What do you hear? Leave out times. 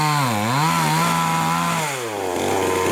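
Two-stroke petrol chainsaw cutting through a thick dead tree trunk at high revs, the engine note sagging and recovering again and again as the chain bites into the wood.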